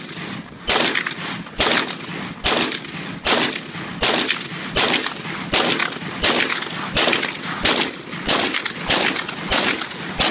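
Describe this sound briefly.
Semi-automatic rifle fired in a steady string of about eighteen single shots, each with a short echoing tail.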